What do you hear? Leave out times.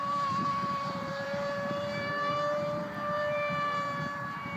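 Electric motor and propeller of a HobbyKing Darkwing RC flying wing whining in flight.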